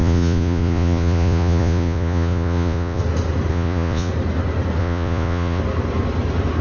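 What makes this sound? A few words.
diesel locomotive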